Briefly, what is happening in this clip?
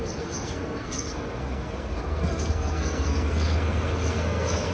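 City street ambience.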